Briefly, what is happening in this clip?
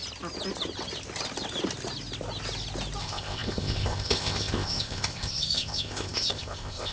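A mixed flock of ducklings, ducks and chickens crowding in to feed on scattered grain and bran: many fast clicks and scratches of bills pecking and dabbling in the dry feed, with peeping, clucking and wings flapping.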